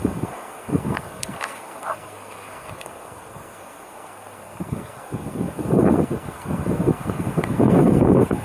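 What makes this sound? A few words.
wind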